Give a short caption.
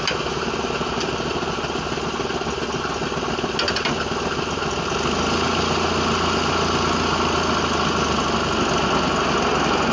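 Railway motorcar's engine running and its steel wheels rolling on the rails as it gets under way, growing steadily louder as it picks up speed.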